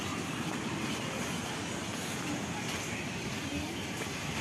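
Steady low rumble of surf breaking on the beach, with faint distant voices near the end.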